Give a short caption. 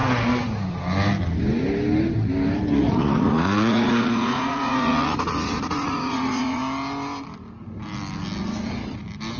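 Off-road racing vehicle's engine revving hard, its pitch climbing and dropping again and again with throttle and gear changes.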